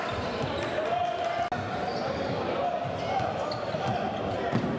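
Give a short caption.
Basketball game ambience in a large gym: a ball bouncing on the hardwood court among the chatter and calls of players and spectators, all echoing in the hall.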